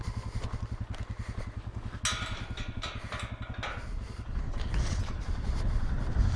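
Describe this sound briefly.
Royal Enfield Himalayan's single-cylinder engine idling steadily.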